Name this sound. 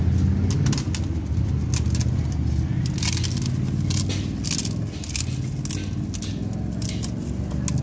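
engine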